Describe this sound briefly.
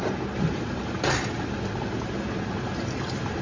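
Water poured from a glass jug into a large aluminium pot of curry cooking on high heat, over a steady hiss from the pot.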